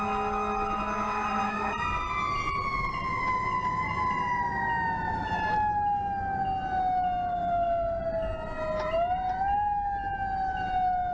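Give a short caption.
Fire truck siren sounding on an emergency run, loud from the truck itself.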